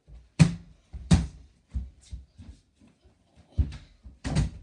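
Mini basketball bouncing and hitting against the over-the-door hoop and door: about half a dozen sharp thuds at uneven spacing, the loudest about half a second and one and a half seconds in.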